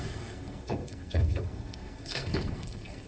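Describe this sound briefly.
Water lapping against a small boat's hull, with a few irregular dull knocks and thuds.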